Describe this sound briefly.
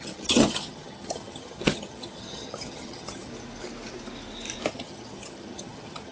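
Trading card boxes being handled and moved on a table: scattered taps and clacks as boxes are picked up and set down.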